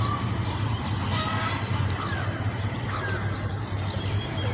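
Birds chirping and calling in short, scattered notes over a steady low hum.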